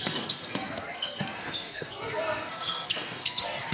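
Live basketball game sound in a gym: the ball bouncing on the hardwood floor several times and sneakers giving short squeaks, over crowd chatter.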